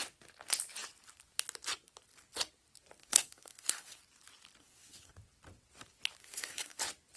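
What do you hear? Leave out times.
Glossy slime being squeezed, kneaded and stretched by hand, giving a rapid, irregular run of sticky clicks and pops with short quieter gaps.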